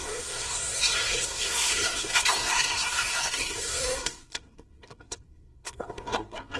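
Dremel rotary tool running at high speed, its pitch wavering up and down, then switched off about three and a half seconds in and winding down. A few light clicks and knocks follow.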